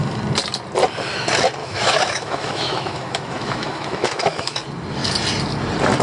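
Rattling and clattering of an RC car's chassis and knobby tyres over gravel and onto concrete, with many sharp knocks; a low motor hum runs under the start.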